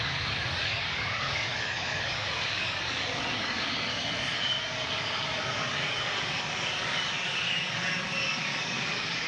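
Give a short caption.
Jet engines of a taxiing Boeing 757 airliner at low thrust: a steady rush with a high whine, its tone slowly sweeping as the aircraft moves.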